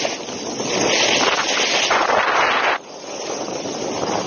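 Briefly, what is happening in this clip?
Loud wind rushing over the microphone of an action camera carried by a downhill skier, mixed with the sound of skis sliding on snow.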